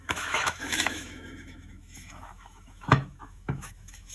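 Paper rustling from a handled packing slip, then two sharp clicks and a softer one of hard plastic PSA graded-card slabs being handled and set down.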